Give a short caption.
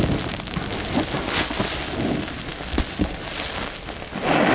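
Sponge soaked with laundry detergent being squeezed and kneaded in a basin of soapy water: wet squelching, sloshing and the crackle of foam.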